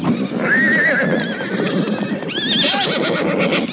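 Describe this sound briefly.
Horses whinnying again and again: about half a dozen high, wavering calls, some close together, over a steady low rumble of the herd.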